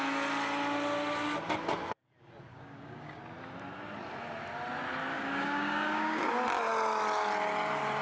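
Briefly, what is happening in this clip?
Cars running flat out down a drag strip in a roll race, engines climbing in pitch as they approach and dropping as they go past.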